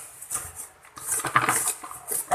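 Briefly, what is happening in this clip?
Kitchen knife shaving unripe jackfruit into small slivers over a plastic basin.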